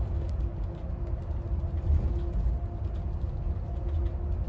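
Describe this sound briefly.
Inside a highway coach on the move: a steady low engine and road rumble.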